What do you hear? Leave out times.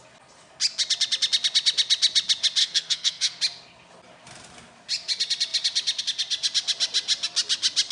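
Little spiderhunter (pijantung pisang) singing in bursts of very fast, harsh repeated high notes.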